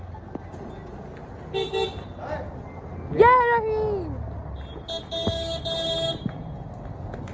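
Vehicle horns in street traffic: a short toot about one and a half seconds in, then a steady horn blast lasting a little over a second past the middle, over a low traffic rumble.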